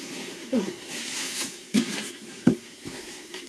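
Large cardboard box being opened by hand: cardboard flaps scraping and rustling, then two sharp knocks of cardboard less than a second apart about one and a half seconds in.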